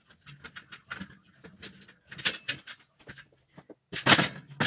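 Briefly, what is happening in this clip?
Laundry being handled at a metal clothes airer: fabric rustling.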